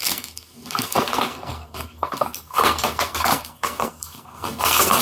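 Cardboard advent calendar doors being pressed and torn open by hand: irregular crackling and small clicks from the card, coming in clusters.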